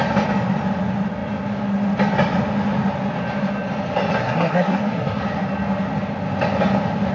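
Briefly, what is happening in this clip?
Intermodal freight train cars rolling past at steady speed: a continuous rumble of steel wheels on rail.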